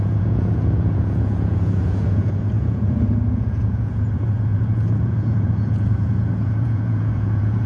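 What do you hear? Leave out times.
Car driving, its steady engine and road noise heard from inside the cabin.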